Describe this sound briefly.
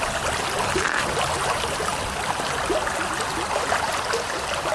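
Shallow river running over gravel riffles.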